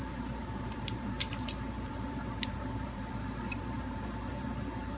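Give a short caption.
Light clicks and taps of metal tweezers and a small tool on a smartphone's internal parts and connectors.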